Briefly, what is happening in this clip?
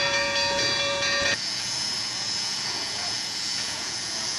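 Steam locomotive No. 18 on the move.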